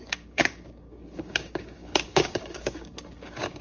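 Fingers picking at and tearing open a perforated cardboard advent calendar door: a run of irregular small clicks, scratches and tearing.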